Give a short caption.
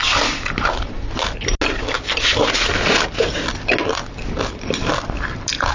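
Close-up crunching and chewing of crispy oil-fried chilies and seeds: a dense, irregular run of sharp crackles as the dry fried food breaks between the teeth.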